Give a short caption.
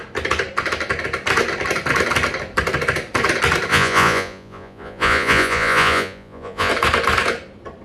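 Typing on an HP 46020A keyboard with clicky third-generation Fujitsu leaf-spring switches: each keystroke gives a deep, gentle click.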